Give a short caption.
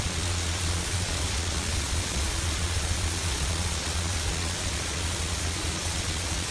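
Waterfall pouring into a pond: a steady, unbroken rush of falling water.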